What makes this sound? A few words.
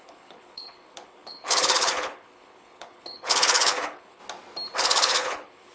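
printer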